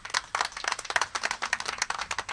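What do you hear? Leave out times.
Applause from a small audience.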